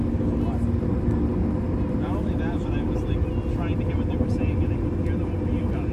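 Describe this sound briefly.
Steady engine and tyre drone heard inside a car's cabin while cruising at highway speed, with faint, indistinct voices underneath.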